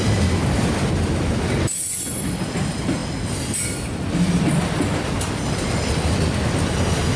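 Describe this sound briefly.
Autorack freight cars rolling past at close range, with a steady rumble of steel wheels on rail.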